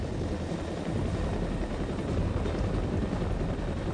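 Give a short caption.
Military utility helicopter hovering low overhead, its rotor and engine noise running steadily throughout.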